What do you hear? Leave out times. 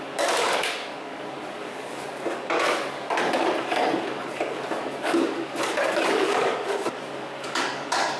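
Irregular clicks, knocks and clatter of parts being handled and fitted by hand in a car's open engine bay, over a steady low hum.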